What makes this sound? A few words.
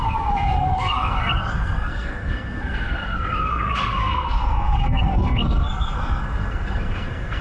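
siren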